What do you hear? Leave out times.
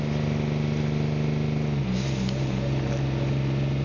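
Diesel engine of a New Flyer D40HF transit bus, heard from on board as the bus pulls away.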